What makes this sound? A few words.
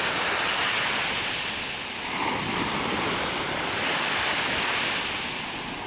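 ocean waves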